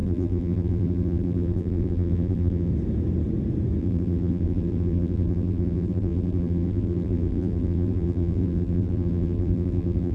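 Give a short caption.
Steady low rumble inside the cabin of a Boeing 737-800 climbing after takeoff: its CFM56-7B engines at climb power and the airflow over the fuselage.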